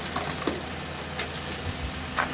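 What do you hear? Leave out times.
A truck engine idling steadily, with a few light clicks and knocks over it.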